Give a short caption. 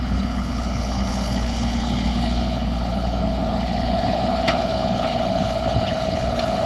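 Kubota U35-4 mini excavator's three-cylinder diesel engine running steadily while the hydraulics work the boom, arm and bucket and swing the machine, with a few short clanks.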